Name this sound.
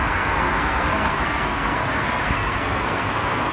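road traffic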